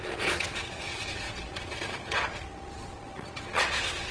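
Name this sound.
pouring seeds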